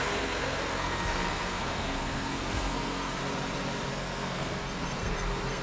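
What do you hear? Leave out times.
Car running, with a steady even rush of engine and drivetrain noise.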